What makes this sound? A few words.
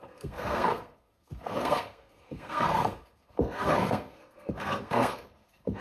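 hide fleshing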